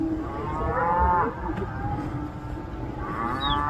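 A cow mooing, two drawn-out calls of about a second each, the second starting about three seconds in.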